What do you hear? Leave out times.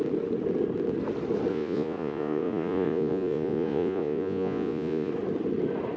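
Wind buffeting the microphone: a loud, steady low rumble with no distinct events.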